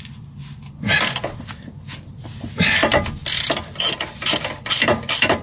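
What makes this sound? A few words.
ratchet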